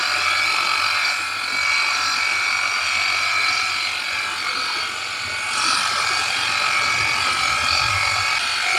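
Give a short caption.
Cordless battery pressure washer (Xenon HPW2160) running: its small electric motor and pump whine steadily while the fan-spray nozzle hisses water onto car body panels.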